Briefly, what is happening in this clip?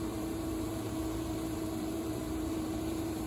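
Case IH 2388 Axial Flow combine harvester working through a crop of oilseed rape: a steady drone of engine and threshing machinery with a strong, unchanging hum.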